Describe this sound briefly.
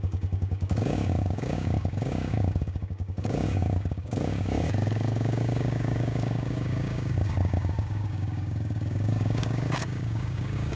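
Big Boy TSR 250 motorcycle on its stock exhaust being ridden, the engine running under load with its pitch rising again and again as it pulls through the gears.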